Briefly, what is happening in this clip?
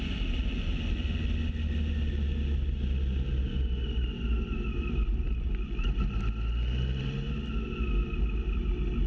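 Motorcycle engine heard from the bike itself, its pitch rising and falling again and again as it speeds up and slows down through the streets, over a steady low rumble.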